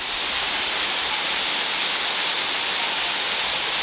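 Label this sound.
waterfall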